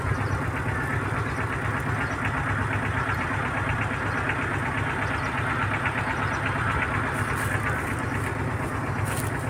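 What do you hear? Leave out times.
An engine running steadily at constant speed, a low, even drone.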